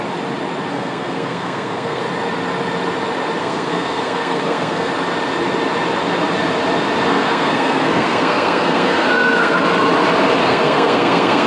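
São Paulo Metro Line 1 train pulling out of the station, its running noise growing steadily louder as it picks up speed.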